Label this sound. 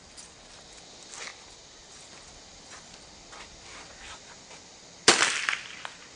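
rifle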